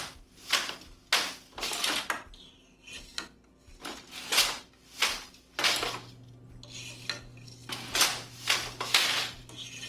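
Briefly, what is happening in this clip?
Handweaving on a wooden table loom.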